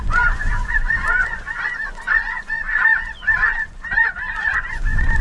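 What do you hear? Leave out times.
Snow geese calling: a dense, unbroken chorus of many short, overlapping high-pitched honks. A low rumble comes and goes underneath.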